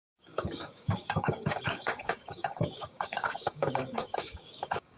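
Metal spoon clicking and scraping against a glass bowl while stirring a thick biscuit-crumb and milk cake batter: faint, irregular clicks, several a second, starting about half a second in.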